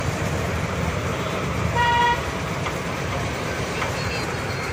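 Steady low rumble of road traffic with one short vehicle horn toot about two seconds in.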